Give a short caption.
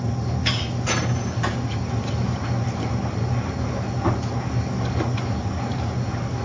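A steady low electrical hum fills the room, with a few light clicks and knocks.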